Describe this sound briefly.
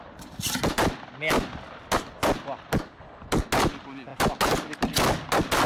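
Fireworks firing at close range.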